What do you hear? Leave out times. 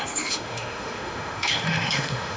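Heavy cast iron Dutch oven lids clanking as they are lifted and set down on the pots with an iron lid lifter.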